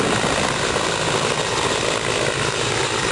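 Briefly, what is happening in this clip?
A helicopter's engine and rotor running steadily.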